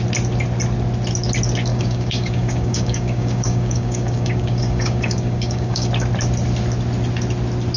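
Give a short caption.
Scottish Fold cat lapping water from the falling stream of a pet drinking fountain: faint, irregular wet clicks and drips, over the steady low hum of the fountain's pump.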